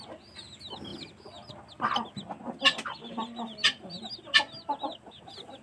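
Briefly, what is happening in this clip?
A brood of young chicks peeping continuously in rapid, high chirps.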